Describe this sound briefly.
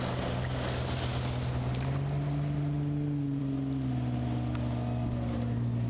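Motorboat engine running steadily.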